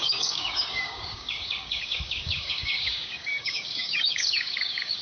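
Songbirds singing, several at once: overlapping high chirps and quick runs of rapidly repeated notes, with a faint low background hum of open-air noise.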